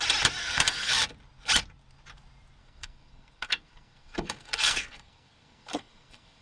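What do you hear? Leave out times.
Metal clicks and clinks of hand tools and bolts as bolts are started without being tightened.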